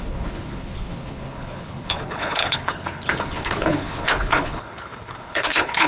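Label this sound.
ratchet wrench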